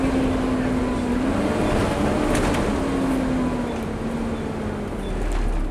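Volvo B7TL double-decker bus's engine cooling fan running loudly with the engine under way, heard from inside the bus, with its pitch following the gears. A steady whining tone steps up in pitch about a second in, then slowly falls, over a dense rumble.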